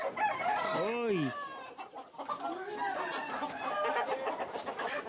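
Chickens and roosters clucking and calling over one another, with one loud rising-and-falling call about a second in.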